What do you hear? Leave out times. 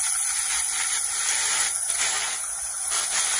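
Chicken wings deep-frying in a pot of hot oil: a steady sizzling hiss with faint scattered crackles as more wings are lowered into the oil.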